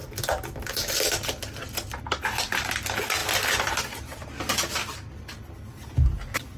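White paper wrapping slit open and peeled off a small cardboard box, crackling and rustling in quick clicks. The box is then set down on the table with a soft thump about five and a half seconds in.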